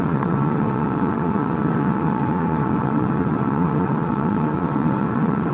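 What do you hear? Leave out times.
Cabin noise of a jet airliner on final approach: steady engine whine in several tones over a constant rush of airflow.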